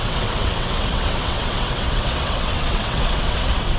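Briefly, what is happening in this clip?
Inside the cab of a Volkswagen Caddy with a 2.0 TDI four-cylinder diesel, driving in heavy rain. The engine hums low under a steady hiss of tyres on the wet road and rain on the body, and the engine note shifts a couple of times.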